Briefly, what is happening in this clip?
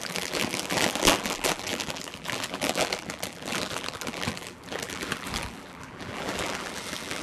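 Foil inner bag of a cereal box crinkling and crackling as it is handled and opened.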